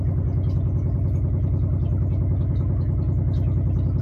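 A steady low mechanical hum with a fast, even pulse, like a small motor or fan running.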